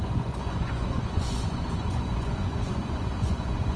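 Train running, a steady low rumble, with a brief hiss of air about one and a half seconds in.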